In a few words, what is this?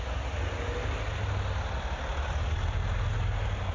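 car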